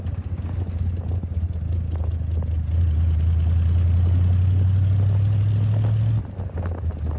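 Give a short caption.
1949 Allard's engine pulling on the road, heard from the open cockpit. The engine note holds steady for long stretches.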